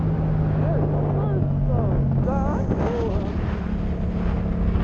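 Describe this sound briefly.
Yamaha FZ-07's parallel-twin engine accelerating through the gears.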